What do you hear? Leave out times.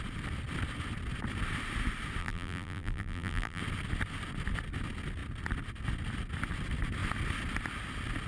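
Wind buffeting the action camera's microphone as a snowboard slides and scrapes over the snow in a steady, loud rush, the hiss swelling now and then.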